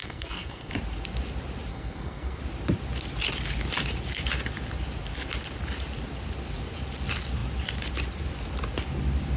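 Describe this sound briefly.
Hands squeezing and kneading slime-filled rubber balloons, making faint, irregular crackles and crinkles.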